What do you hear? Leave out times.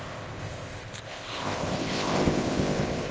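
Sea surf breaking and washing over a pebble beach.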